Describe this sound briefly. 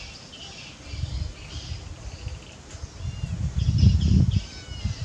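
Many small birds chirping densely and continuously.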